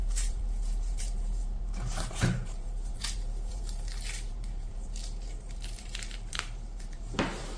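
A crisp baked coconut cookie with a puff-pastry base being broken in half by hand, giving faint scattered crackles and crunches, with a louder crack about two and a half seconds in and several more near the end. The crackle is the sign of the flaky, crunchy bake.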